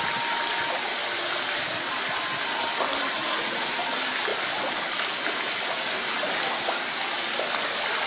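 Steady rushing of running water, even and unbroken throughout.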